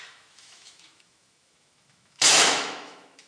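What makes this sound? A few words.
paintball marker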